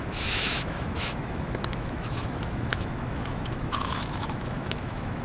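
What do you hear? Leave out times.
Biting into a piece of freshly deep-fried, crispy battered chicken.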